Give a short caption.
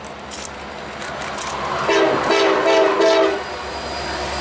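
Pennsylvania Railroad EMD E8 diesel passenger locomotives approaching.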